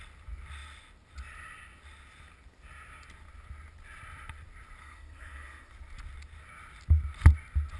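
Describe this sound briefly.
Clusters of muffled thumps and crunches, likely a camera being carried through deep snow and knocking about, with a faint fluttering hiss between them.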